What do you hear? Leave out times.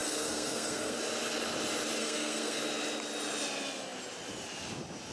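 Small turbine engine of a radio-controlled CH-53 scale helicopter running under load with its rotor turning as the model hovers low and lands.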